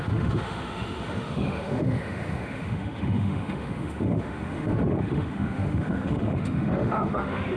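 Hydraulic excavator's diesel engine running, a low rumble that swells and eases as the machine works. Voices call out near the end.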